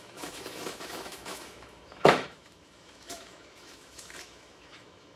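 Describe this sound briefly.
Kitchen knife working cabbage: scattered light knocks, taps and rustles of the blade and leaves.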